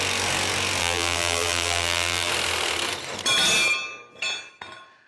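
Cordless DeWalt power tool running steadily on a gear puller's screw for about three seconds as it forces a seized bush-hog wheel spindle out. It stops, and then comes a short metallic clink with ringing and a couple of light knocks.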